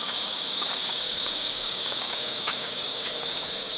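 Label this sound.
insects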